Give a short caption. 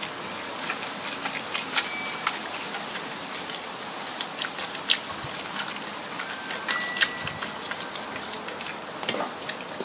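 A dog chewing and tearing at a large raw steak: faint, irregular chewing sounds with sharp clicks scattered throughout.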